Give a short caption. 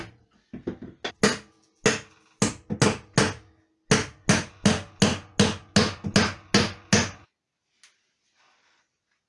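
Hammer driving nails into a pine bench frame.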